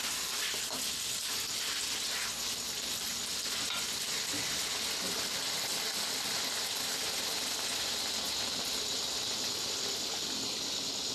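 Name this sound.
frying food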